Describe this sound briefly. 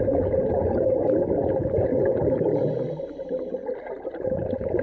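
A diver breathing underwater through a DIY hookah rig's regulator.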